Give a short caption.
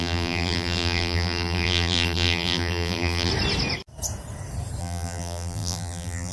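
Outdoor ambience of birds chirping over a steady low rumble, with a thin steady high tone behind the calls.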